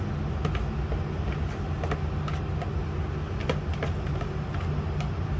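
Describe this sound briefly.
Meat and greens being stir-fried in a nonstick frying pan on an induction hob, with scattered spatula clicks against the pan over a steady low rumble.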